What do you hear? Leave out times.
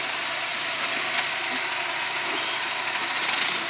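Suzuki Samurai 4x4 crawling over trail rocks: a steady rushing noise with a few sharp knocks.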